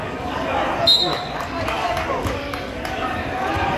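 A short, high referee's whistle blast about a second in, over the constant chatter and shouts of a crowd in a gymnasium, with a few scattered thuds.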